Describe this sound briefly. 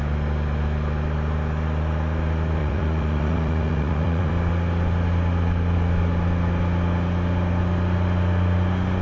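Can-Am Spyder F3's three-cylinder engine idling.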